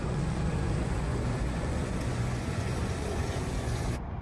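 Tractor engine running steadily, with wind rumbling on the microphone. Near the end the hiss drops away abruptly.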